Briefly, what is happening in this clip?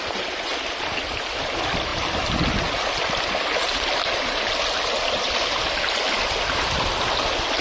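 Small stream rippling over stones, a steady rushing flow.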